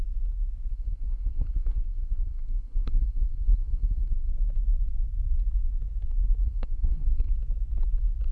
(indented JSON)
{
  "title": "Utena, Lithuania, dried hops",
  "date": "2019-02-04 16:15:00",
  "description": "winter. mild wind. contact mics on a wild dried hops",
  "latitude": "55.52",
  "longitude": "25.58",
  "altitude": "107",
  "timezone": "Europe/Vilnius"
}